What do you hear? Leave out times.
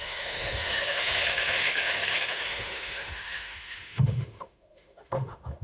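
A pulley trolley carrying logs runs down a long steel skyline cable, hissing and whirring louder as it approaches.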